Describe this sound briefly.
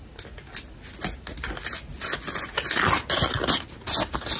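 Thin kami origami paper rustling and crinkling as it is folded and creased by hand, in quick irregular crackles with short pauses between.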